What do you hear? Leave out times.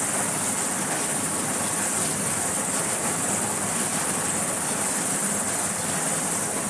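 Sikorsky S-61 helicopter running on the deck with its rotors turning: its twin turboshaft engines and rotors make a loud, steady, high-pitched rush that never lets up.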